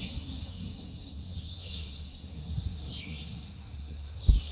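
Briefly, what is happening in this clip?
Small birds chirping over and over, short rising chirps, over a low rumble, with a few sharp knocks.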